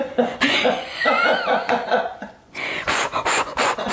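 Women's laughter: a run of quick pulsing laughs with a short high squeal rising and falling, then quick breathy laughs, about five a second, near the end.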